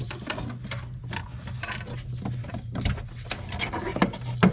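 Hands fitting clips, lines and fasteners under a car: irregular small clicks and knocks of plastic and metal parts, with a couple of sharper knocks near the end, over a steady low hum.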